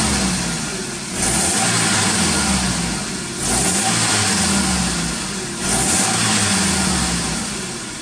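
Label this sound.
car engine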